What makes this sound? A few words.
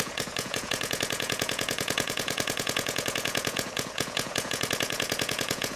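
paintball marker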